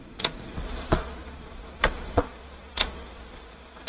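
Six faint, scattered clicks of a computer mouse and keyboard, spaced unevenly, half a second to a second apart.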